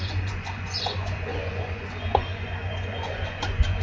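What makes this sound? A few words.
bird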